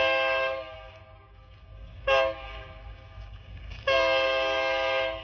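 Freight locomotive horn on an EMD SD40 sounding for a grade crossing: a long blast, a short blast, then another long blast. Each blast is a chord of several steady tones.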